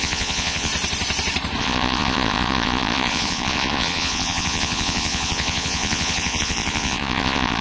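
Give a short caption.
Red horizontal single-cylinder diesel engine running steadily, belt-driving a large circular saw that rips waru logs into planks.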